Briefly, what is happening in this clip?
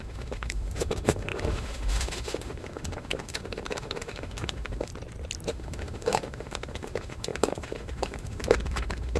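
Close-miked eating sounds of Indian chaat: chewing and crunching with many sharp mouth clicks and smacks, and fingers squishing through the wet chaat in its gravy.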